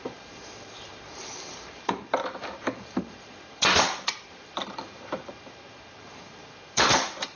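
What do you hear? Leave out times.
Wooden drawer parts knocking and rubbing as they are handled.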